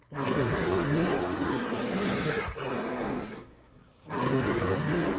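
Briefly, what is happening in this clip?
Leopard giving its sawing call.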